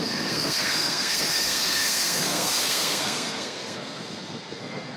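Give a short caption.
Boeing 747's four turbofan engines passing low overhead on final approach.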